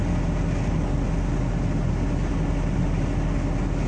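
Steady road noise and engine drone inside a vehicle cab at highway speed, an even hum with no change.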